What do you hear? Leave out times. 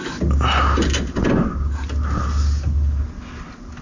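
Scattered clunks and knocks of an engine mount being shifted and adjusted into position.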